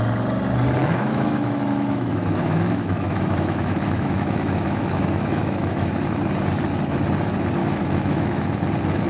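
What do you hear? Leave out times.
Supercharged funny car engine idling loudly and steadily during a pit warm-up.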